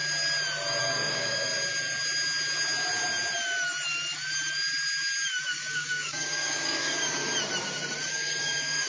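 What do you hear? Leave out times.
High-speed electric rotary carving tool running and cutting into wood, a steady high whine whose pitch sags briefly several times as it takes load.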